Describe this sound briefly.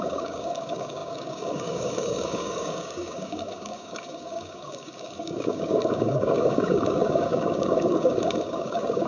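Scuba regulator breathing heard underwater.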